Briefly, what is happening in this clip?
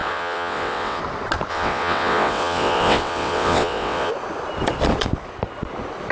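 Wood being chopped by hand.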